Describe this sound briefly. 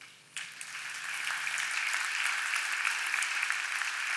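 Audience applauding.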